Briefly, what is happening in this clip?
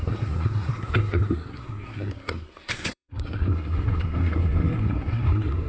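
Wind rumbling on the microphone of a camera on a moving mountain bike, with the tyres rolling over a dry dirt track and occasional small clicks and rattles.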